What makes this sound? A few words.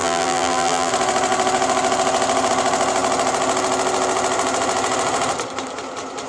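sewing machine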